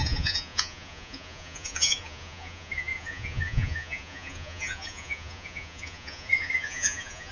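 Knife blade shaving thin slivers off a bamboo tube: a few short, crisp scraping strokes, spread out, as the wall of the tube is thinned slowly.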